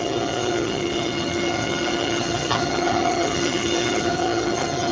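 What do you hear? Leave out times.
Steady mechanical hum and whir of running forging equipment, a gas forge burner and the motor of a forging press.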